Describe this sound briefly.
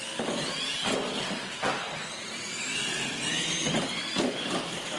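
R/C monster trucks racing on a concrete floor: the electric motors whine high, rising and falling with the throttle, over tyre noise, with a few sharp thumps as the trucks hit the ramps and land.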